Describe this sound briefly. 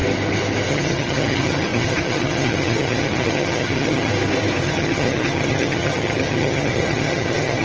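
Metal lathe running with a steel roller turning in its chuck, giving a steady motor-and-gear hum.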